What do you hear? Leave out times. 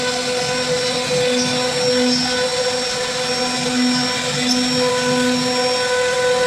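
CNC wood router spindle running steadily with a whine as its carving bit cuts relief detail into a wooden panel, over a continuous hiss of cutting. The low part of the whine wavers now and then.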